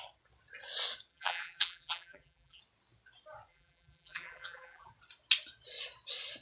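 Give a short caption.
Chewing and wet mouth smacking while eating saucy fried chicken lollipop, in irregular bursts with sharp wet clicks.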